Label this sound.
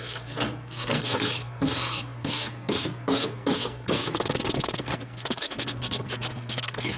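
bench grinder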